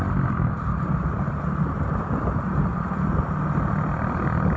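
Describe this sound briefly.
A motorcycle running steadily at road speed, heard from on the bike, with constant engine and road noise.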